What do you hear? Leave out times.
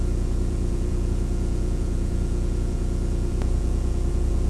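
Steady low machinery hum with a few faint steady tones above it and some hiss: the running noise of a deep-sea submersible on its dive recording.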